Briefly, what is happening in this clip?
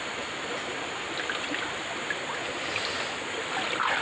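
Small forest river running steadily, an even rush of flowing water.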